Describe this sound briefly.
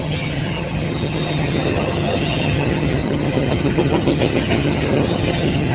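Freight train of double-stack intermodal well cars rolling past, a steady, loud rumble of steel wheels on rail.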